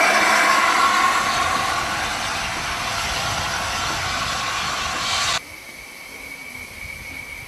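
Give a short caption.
Steam locomotive hissing.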